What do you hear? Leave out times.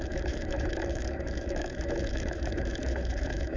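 Ride noise from a mountain bike's action camera bumping over a rough gravel track: steady wind on the microphone with rattling and frequent knocks from the bumps.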